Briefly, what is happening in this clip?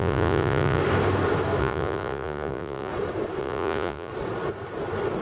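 Engines of armoured military patrol vehicles running, a steady mechanical drone with wind on the microphone.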